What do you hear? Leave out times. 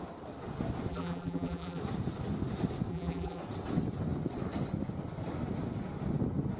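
Airbus A320 twin turbofan engines heard during landing and rollout.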